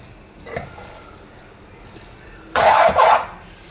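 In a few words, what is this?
spoon and pan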